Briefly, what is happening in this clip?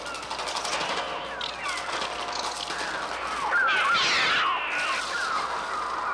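A dense flock of birds shrieking and calling over a rapid fluttering of many wings.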